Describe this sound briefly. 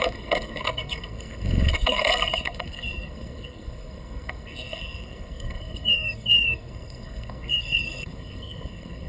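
Small songbirds at a seed feeder, American goldfinches among them.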